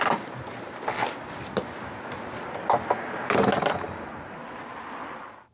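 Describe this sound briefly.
Garden shears snipping at a hedge: a series of irregular sharp clicks.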